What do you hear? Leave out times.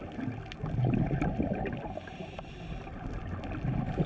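Scuba regulator breathing heard underwater through a camera housing: a hissing inhale.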